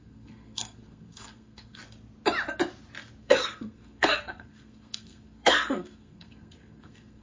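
A woman chewing the Paqui One Chip Challenge chip with small soft mouth clicks, then coughing sharply about five times in the second half as the extreme chilli heat catches her throat.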